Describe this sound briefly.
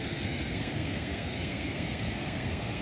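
Steady rushing roar of a waterfall: water pouring over a wide stone weir into a pool below.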